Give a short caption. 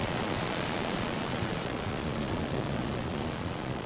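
Sea waves breaking over a rock shelf and forcing water up through blowholes in jets of spray.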